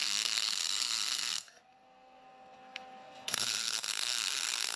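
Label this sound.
MIG welder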